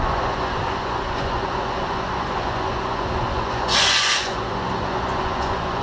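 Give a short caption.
Vertical milling machine running with a steady drone, during countersinking of a bolt-hole pattern in a steel bearing plate.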